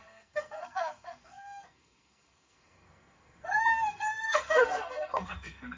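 A woman's high-pitched voice, not words: short cries with gliding pitch near the start, then after a brief hush a louder run of drawn-out, wavering cries. These are her involuntary vocal reactions while her neck and head are being manipulated in a chiropractic adjustment.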